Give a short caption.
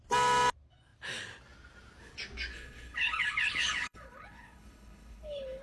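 A kitten meowing.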